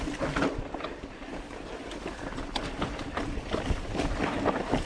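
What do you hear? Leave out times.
A Commencal Meta TR 29 mountain bike rolling down a rough dirt singletrack: tyres running over dirt and stones, with frequent sharp rattles and knocks from the bike over bumps and wind rushing over the microphone.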